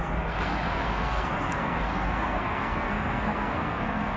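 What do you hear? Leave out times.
Steady vehicle and traffic noise: a low rumble with a hiss over it and a few faint clicks.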